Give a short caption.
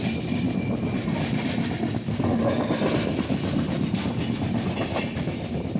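Passenger train running at speed, heard from inside the coach: a steady rumble of wheels on rails, with a few faint clicks as the wheels pass over rail joints.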